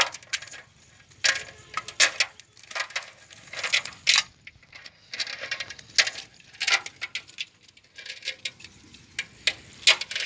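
Irregular sharp clicks and taps as live shrimp flick and jump in a basin while a cast net is picked through, the net's mesh and weights rattling now and then.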